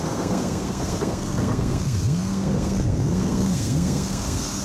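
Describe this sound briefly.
Jet ski engine running at speed.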